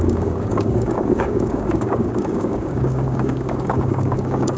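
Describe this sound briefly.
Layered tavern ambience: a steady low rumbling hum under an indistinct murmur, with frequent small crackles and ticks from the wood-stove fire and rain on the window.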